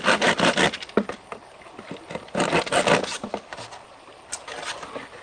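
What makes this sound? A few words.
saw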